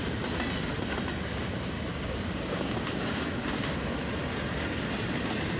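Freight cars of a mixed freight train rolling past: a steady rumble of steel wheels on the rails.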